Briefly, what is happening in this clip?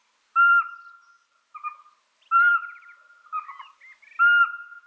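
Pygmy owl singing: a long series of single short whistled notes on one pitch.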